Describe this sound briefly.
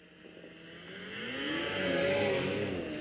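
Snowmobile engine running steadily under way, heard from on board the sled.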